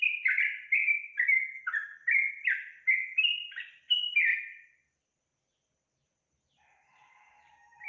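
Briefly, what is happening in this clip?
Yellow-vented bulbul singing.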